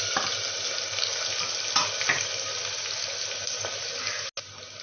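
Chopped onions sizzling as they hit hot oil and whole spices in a pressure cooker: a loud, steady frying hiss with a few light clicks, dropping off sharply near the end.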